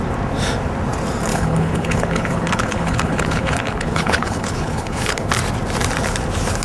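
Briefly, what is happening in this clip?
Irregular rustling and light crinkling of something being handled, over a steady background of street noise.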